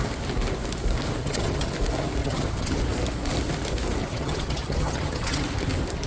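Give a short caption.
Footsteps on a tiled corridor floor, irregular sharp knocks, over a continuous crackling rustle of something handled close to the phone's microphone.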